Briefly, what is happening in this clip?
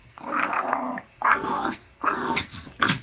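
Small dog barking and growling in quick, irregular bursts.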